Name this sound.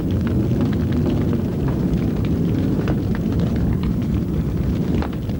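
fire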